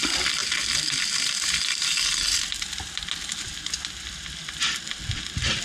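Bacon frying in a pan, sizzling with scattered pops; the sizzle grows quieter about two and a half seconds in.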